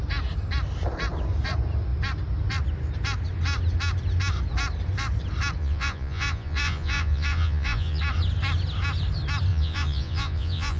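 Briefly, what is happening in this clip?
Birds calling.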